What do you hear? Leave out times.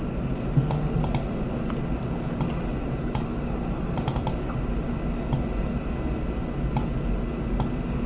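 Computer mouse clicking at irregular intervals, about a dozen faint, sharp clicks, some in quick pairs or threes, as photos are selected, dragged and resized on screen. A low steady hum runs underneath.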